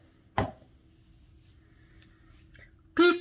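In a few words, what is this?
taps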